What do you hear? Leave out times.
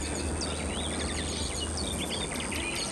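Recorded birdsong and insects played through outdoor loudspeakers as a live mix: many quick overlapping bird chirps, a steady high insect tone, and an even wash of background noise underneath.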